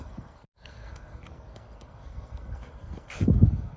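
Footsteps on a concrete sidewalk while walking with a handheld camera, over low rumble on the microphone. The sound drops out briefly just under a second in, and a louder burst of noise comes about three and a half seconds in.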